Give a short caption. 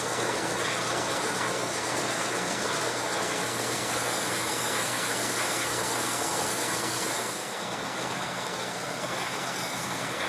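Metal lathe running and turning a small metal part with a cutting tool, a steady machining noise.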